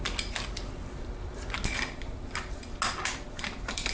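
Socket ratchet clicking in several short runs as cylinder head nuts are turned down onto their studs until they just make contact, with light metal clinks of the socket on the nuts.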